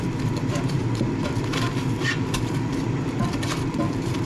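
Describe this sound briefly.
Steady hum of an air fryer's fan running, with scattered light clicks and scrapes of a silicone spatula turning breaded potato cakes in the air fryer's metal basket.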